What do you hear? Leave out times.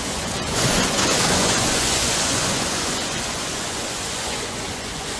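Ocean surf.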